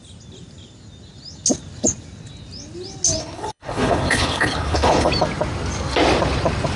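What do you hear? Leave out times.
Aseel chickens in a pen.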